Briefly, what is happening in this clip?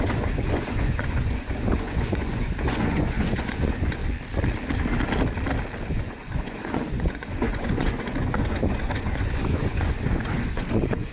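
ProPain Tyee mountain bike ridden down a dirt trail: tyres rumbling over the ground, frame and parts rattling with frequent knocks, and wind noise on the action-camera microphone.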